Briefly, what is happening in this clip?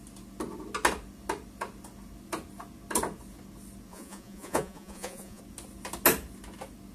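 Irregular small clicks and knocks of a Phillips screwdriver working screws out of the plastic back cover of an HP TouchSmart 320 all-in-one PC, with the odd louder knock of hands and tool against the case.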